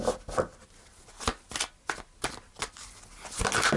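Tarot cards being shuffled by hand: a series of short, separate snaps and taps of the cards, with a quicker flurry near the end.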